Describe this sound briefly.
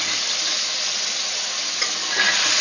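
Washed rice poured into hot refined oil in a steel kadhai, sizzling loudly.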